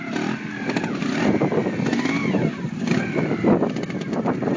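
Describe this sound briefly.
Trials motorcycle engine revving in quick blips, its pitch rising and falling again and again as the bike is worked over boulders, with scattered sharp knocks and clatter.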